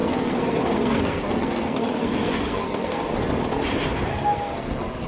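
Dirt bike engine running at low revs, a steady rapid putter as the bike creeps over rough lava rock.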